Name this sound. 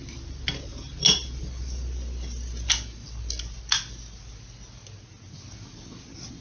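plastic mirror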